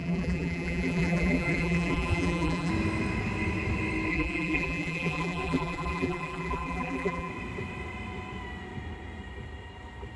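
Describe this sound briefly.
Double-deck regional electric train (Trenitalia Rock) approaching and running past close by.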